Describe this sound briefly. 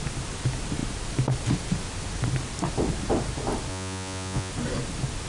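Tabby kitten playing at a plastic toolbox and chewing on the handle of a pair of pliers: scattered small clicks and knocks.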